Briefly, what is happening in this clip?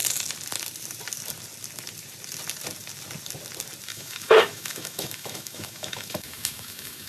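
Eggs frying in a nonstick pan, sizzling softly with scattered crackles and pops of spattering fat.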